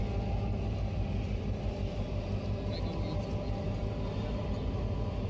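Steady low engine rumble and hum of a boat under way.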